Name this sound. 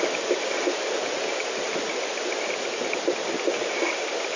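owl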